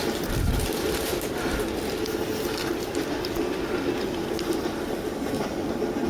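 A steady mechanical rumble and hum, with a soft low thump about half a second in and a few faint clicks.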